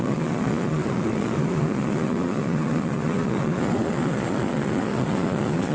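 Steady, loud drone of a tanker's running machinery and ventilation, with one sharp knock about three and a half seconds in.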